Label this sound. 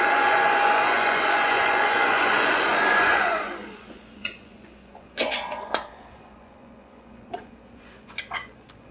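hydraulic pump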